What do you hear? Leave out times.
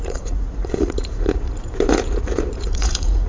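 Close-up crunching and chewing of Ural clay soaked in blue Uzbek clay.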